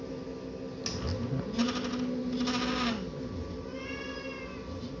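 Stepper motors of a DIY filament extruder line whining over a steady motor hum. One motor's tone rises, holds for about a second and a half, falls away, then rises again near the end: the leveler's stepper ramping up and down as it shifts the filament guide back and forth across the winding spool.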